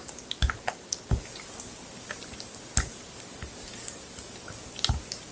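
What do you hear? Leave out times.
A spatula stirring a thick cream cheese and yogurt mixture in a glass bowl: faint, irregular clicks and soft squelches.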